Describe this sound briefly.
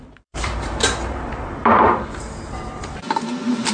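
Kitchenware set down on a wooden table: a stainless steel mixing bowl and a Pyrex glass measuring cup give scattered knocks and clinks, with a brief ring after some of them.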